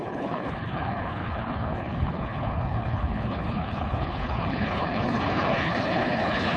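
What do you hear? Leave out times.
Twin-engine jet airliner on final approach, passing low overhead.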